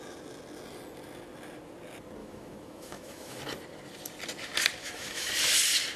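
Scissors cutting through stiff brown kraft pattern paper, with the sheet rustling as it is handled. Faint at first, the crisp cutting and rustling grow louder in the second half, loudest shortly before the end.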